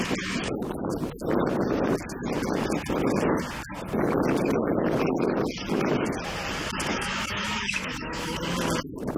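Mitsubishi Lancer Evolution rally car engine heard from a distance on a gravel stage, rising and falling as the car drives and slides through the corner. It is loudest about halfway through.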